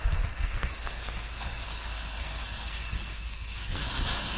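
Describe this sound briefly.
Red Rhino Kids Garage novelty firework, a small car-shaped ground fountain, hissing steadily as it throws sparks.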